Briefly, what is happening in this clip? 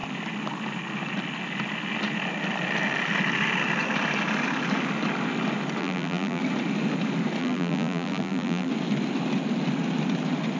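OO gauge model train running along the track: a steady mechanical hum of motor and wheels.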